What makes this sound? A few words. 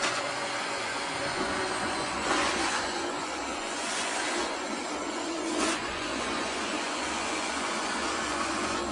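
shop vacuum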